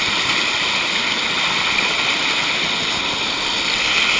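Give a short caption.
Shallow, fast-running stream rushing over stones.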